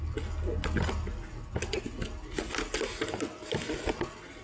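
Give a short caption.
Clicks of a computer mouse and keyboard.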